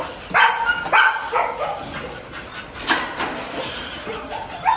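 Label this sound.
dog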